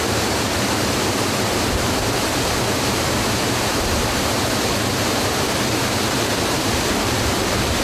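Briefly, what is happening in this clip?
Waterfall in high flow after heavy rains: a loud, steady rush of water plunging into a rocky pool and churning white water, briefly swelling a few times.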